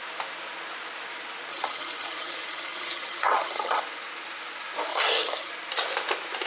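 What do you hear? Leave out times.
A metal spoon clinking and scraping against a food-chopper bowl and a ceramic dish as chili paste is scooped out: a few sharp clinks scattered through.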